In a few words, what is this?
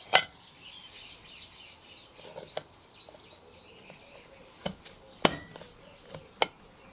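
hammer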